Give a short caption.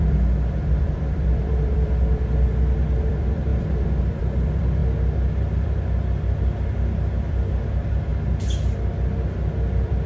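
Pesa Link class 632 diesel railcar running, heard from aboard: a steady engine drone over the rumble of the running gear.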